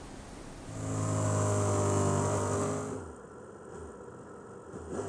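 Racing superbike engine heard from the onboard camera. It is loud at speed at first, then runs steadily at lower revs, drops to a quieter low-speed running about three seconds in, and gets short throttle blips near the end.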